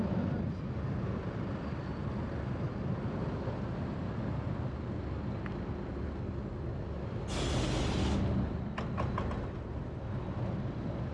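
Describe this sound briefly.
City street traffic as a steady rumble of passing vehicles, broken by three short, loud hisses, the last two close together.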